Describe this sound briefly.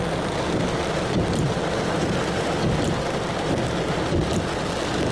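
Heavy rain pouring down in a steady, dense downpour.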